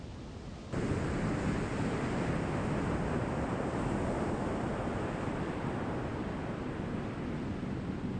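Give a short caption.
Pacific Ocean surf breaking on a sand beach: a steady wash of waves.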